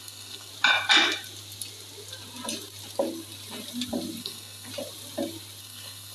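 Shredded cabbage and scrambled egg being stirred in an oiled wok with a wooden spatula: short scraping strokes against the pan over a faint steady sizzle of frying. The loudest strokes come a little over half a second in.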